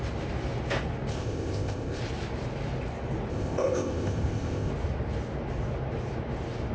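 Stainless steel mixing bowl handled on a tiled floor, over a steady low hum: a light knock about half a second in, then a louder metallic clank with a short ring near three and a half seconds in as the bowl is lifted and tilted.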